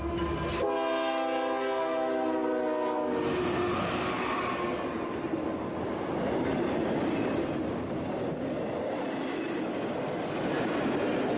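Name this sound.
freight train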